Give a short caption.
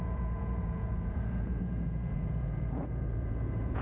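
Suzuki Burgman 650 maxi-scooter's parallel-twin engine running while riding, under a heavy rumble of wind and road noise.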